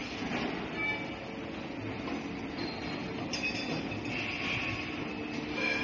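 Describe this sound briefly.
CNC tube bending machine running while bending a square aluminium profile: a steady mechanical hum with several brief high squeals.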